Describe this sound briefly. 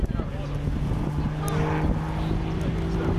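Lamborghini Gallardo's V10 engine running hard as the car drives past on a race track, heard from the trackside with wind noise on the microphone.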